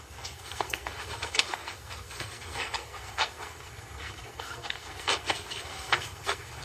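Hands scrubbing with a sponge in a basin of thick soapy foam, giving irregular wet squelches, splashes and small clicks.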